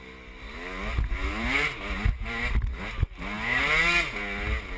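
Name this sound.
dirt bike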